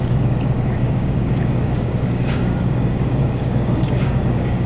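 Steady low hum with a few faint, short mouth clicks and smacks from someone chewing.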